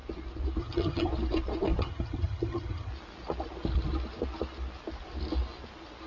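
Scattered knocks and clicks of fishing tackle being handled in an inflatable boat, the loudest a sharp knock about one and a half seconds in, over a low rumble and a faint steady hum.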